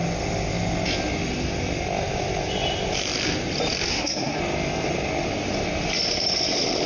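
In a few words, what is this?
bench motor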